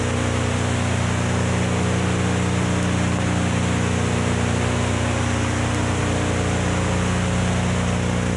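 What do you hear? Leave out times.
Steady electrical hum over a layer of hiss, with no other sound.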